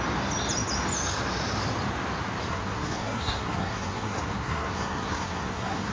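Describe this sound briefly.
Steady outdoor background noise.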